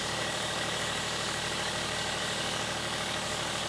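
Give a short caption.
Engine of a compact ride-on pipe-pulling plow idling steadily.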